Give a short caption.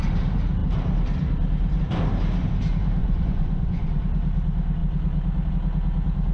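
Truck engine running steadily with a low, pulsing note.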